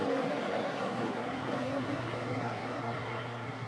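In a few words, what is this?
track machine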